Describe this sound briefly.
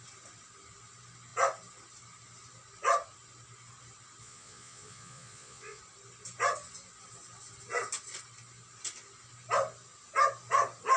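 A dog barking.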